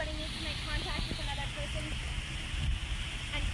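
Steady wash of surf with wind rumbling on the microphone, and people's voices talking faintly now and then.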